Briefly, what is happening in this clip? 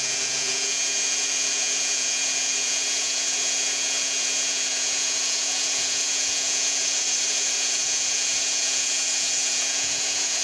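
Small pen-style rotary tool with a diamond bit running at a steady high speed, grinding into a wet mudstone: an even, unchanging high whine.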